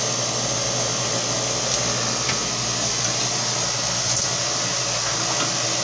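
Steady hum and hiss of a CO2 laser engraver's running fans, with a few faint clicks and a small sharp tick about four seconds in.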